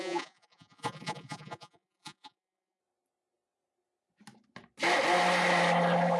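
Stick blender running steadily in cold process soap batter, stopping about half a second in. A few light knocks and clatter follow, then the blender starts again about five seconds in and runs on.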